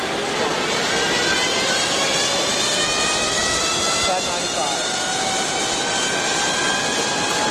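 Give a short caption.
Zipline trolley running down a steel cable.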